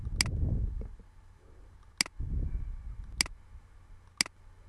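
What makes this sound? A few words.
computer mouse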